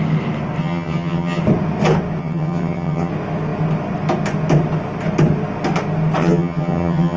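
Interior door lever handle being worked from the other side: a series of sharp latch clicks and knocks, a pair about two seconds in and a cluster between four and a half and six and a half seconds, over a steady hum.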